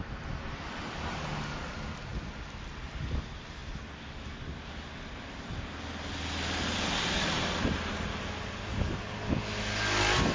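Wind rushing over the microphone during a bicycle descent, with motor vehicles passing: engine and tyre noise swells up about six and a half seconds in and again, loudest, about nine and a half seconds in.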